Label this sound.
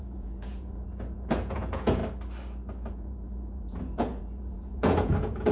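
refrigerator contents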